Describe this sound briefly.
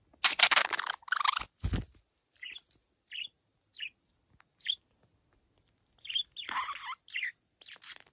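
Young budgerigar chirping and warbling in short bursts, its chatter broken by pauses: a bird just beginning to talk, with a mimicked Japanese phrase ('mendokuse') somewhere in the chatter. A couple of light knocks come between the chirps.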